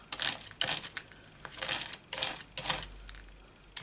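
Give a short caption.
Stiff bristle brush scrubbing over a die-cut cardstock doily to push the tiny waste pieces out of the cut-outs: a run of short scratchy strokes.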